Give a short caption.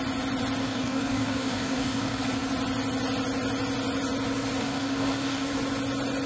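Compressed-air paint spray gun hissing steadily as it sprays primer onto a car bumper, over a constant motor hum.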